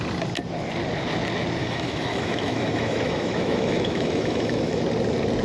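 Steady rumble of distant road traffic, with one sharp click about half a second in.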